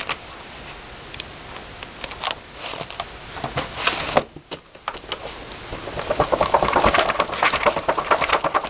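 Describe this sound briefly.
Handling noise: irregular rustling, knocks and clicks as objects and papers are moved about.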